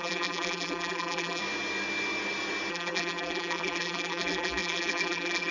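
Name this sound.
vacuum cleaner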